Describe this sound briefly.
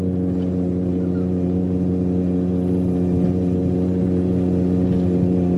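John Deere 17D mini excavator's diesel engine running at steady revs as the machine drives closer, growing slowly louder.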